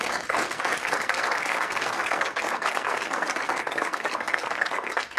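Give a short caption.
Audience applauding.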